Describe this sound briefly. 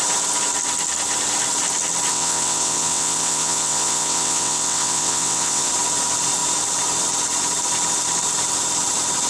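CNC milling machine cutting aluminium bar stock with an end mill: a steady whine from the spindle and cut over a constant high hiss.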